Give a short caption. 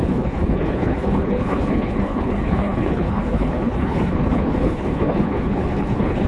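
Onboard running sound of an Abukuma Express 8100 series thyristor phase-controlled AC electric train under way: a steady low rumble of wheels on rail with an even electrical hum from the motors and control gear.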